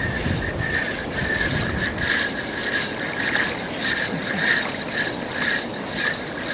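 Fishing reel being cranked: a rhythmic rasping whir, about two strokes a second, over the steady rush of floodwater.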